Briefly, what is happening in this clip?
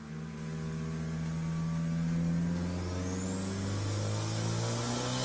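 Turbocharged K20C1 four-cylinder of a Honda Civic Type R pulling under load on a chassis dyno, its engine note climbing steadily in pitch.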